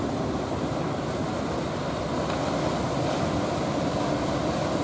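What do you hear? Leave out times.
Engine of a wooden fishing boat running steadily as it motors past, mixed with surf and rushing water.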